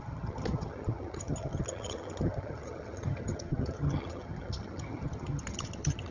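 Handling sounds as a spinner lure is unhooked from a small landlocked salmon held in the hand: light metallic clinks and ticks of the lure and hook, with soft thumps and rubbing of hands close to the microphone.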